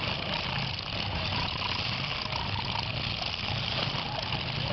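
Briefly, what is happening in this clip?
Engines of several demolition derby cars running at low speed as they manoeuvre, a steady din with a low rumble and no clear crash.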